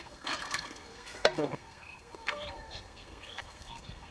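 Live fish being put into a metal cooking pot: a rustle, then a sharp knock followed by a brief croak-like sound, and another knock about a second later.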